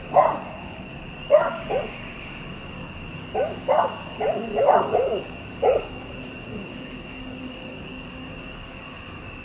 TaoMi Li., 青蛙阿婆民宿 埔里鎮 - at the Hostel
Dogs barking, Frogs chirping, at the Hostel, Sound of insects
Zoom H2n MS+XY
29 April 2015, 22:06